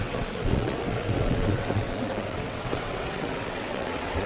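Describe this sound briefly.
Busy street ambience.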